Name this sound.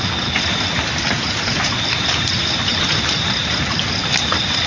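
campfire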